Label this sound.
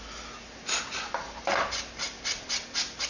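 scratching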